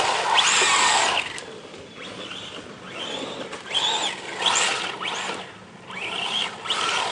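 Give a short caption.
Brushless electric motor of a hopped-up Traxxas rally RC car whining as it is revved hard again and again, its pitch rising and falling with each burst of throttle.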